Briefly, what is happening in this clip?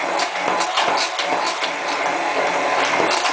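Handheld immersion blender running steadily, emulsifying soy milk and oil into mayonnaise as the oil is poured in gradually, with many quick clicks and clatters over the motor's steady noise.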